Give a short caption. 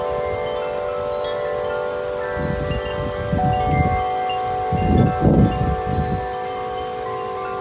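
Wind chime ringing in the wind, many long tones overlapping and sustaining.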